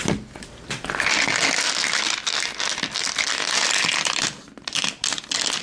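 Plastic polyhedral dice clattering into a wooden dice tower: two single clicks, then a dense rattle of many dice tumbling for about three and a half seconds, then a few scattered clicks.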